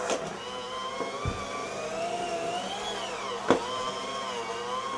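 Electric hand mixer beating cream cheese and sugar. Its motor whine wavers up and down in pitch as the beaters work through the thick mixture. There is a sharp knock about three and a half seconds in.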